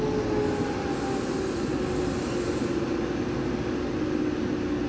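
Taiwan Railways push-pull Tze-Chiang express train braking to a stop alongside a platform: running rumble with a squealing tone that slowly drops in pitch, and a brief hiss about a second in.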